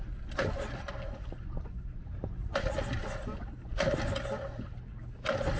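Honda 20 hp four-stroke outboard being pull-started by hand, cold and on choke. There are four pulls on the recoil starter, each a sharp snap followed by a brief rattle as the engine turns over without catching. The owner judges the pulls not strong enough to start it.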